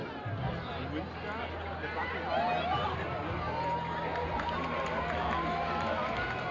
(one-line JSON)
{"title": "Carlstadt, Düsseldorf, Deutschland - düsseldorf, rhine promenade, jpan day", "date": "2012-06-02 15:30:00", "description": "Walking at the Rhine promenade during the annual Japan day. The sound of visitors and manga fans talking and passing by - at the end the sound of a public karaoke stage.\nsoundmap nrw - social ambiences and topographic field recordings", "latitude": "51.22", "longitude": "6.77", "altitude": "38", "timezone": "Europe/Berlin"}